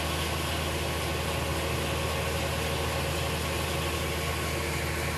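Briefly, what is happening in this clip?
Sawmill's stationary engine running steadily at an even idle.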